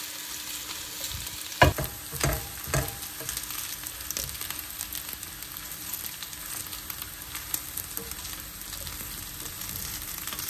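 Cappelletti and chopped sage frying and toasting in a pan over a high flame: a steady sizzle, with a few sharp knocks against the pan between about one and a half and three seconds in as they are stirred.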